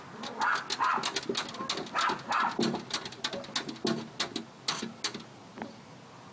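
Excited dog behind a glass door whining and yipping, with rapid squeaks and taps from its tongue and paws against the glass. The noise dies down about five seconds in.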